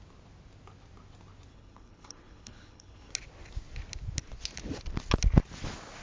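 Handling noise from a handheld video camera: scattered small clicks at first, then a busy run of clicks, rubbing and low thumps that is loudest about four and a half to five and a half seconds in.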